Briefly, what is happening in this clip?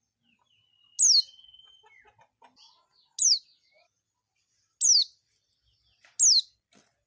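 Female white-eye (pleci) calling.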